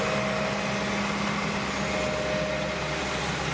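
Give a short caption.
Heavy diesel engines running steadily, from a Deere 120C excavator loading a Sterling dump truck with broken concrete.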